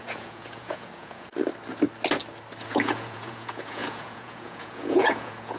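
Scattered clicks, knocks and rustles of gear being handled and packed into nylon MOLLE pouches on a Jeep tailgate, with a few sharper knocks and a faint steady low hum underneath.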